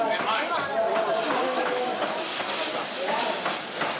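Food sizzling and hissing in a wok stir-fried over an open flame, the hiss growing louder in the second half as the pan flares up. Crowd voices chatter throughout.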